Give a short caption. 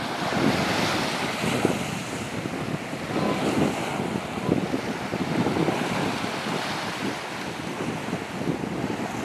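Small waves washing up on a sandy shore.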